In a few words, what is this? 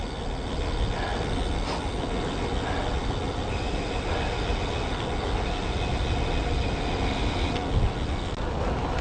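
bicycle riding wind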